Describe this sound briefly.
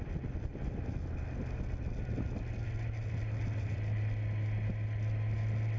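Engine of an open Seven-style sports car on an Emerald K6 ECU, heard from the open cockpit with wind noise. It pulls at a steady pitch for most of the time.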